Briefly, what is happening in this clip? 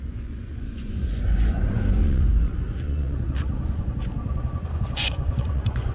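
A motorcycle engine running at low road speed as the bike comes up and passes close by.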